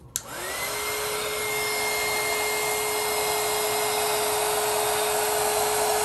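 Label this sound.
heat gun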